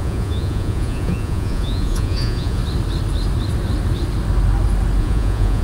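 A small bird calling: a couple of single high chirps, then a quick run of about eight short chirps at four or five a second. Under it is a low, steady outdoor rumble.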